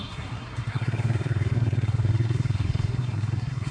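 A motor vehicle engine running, growing louder about half a second in and easing off near the end.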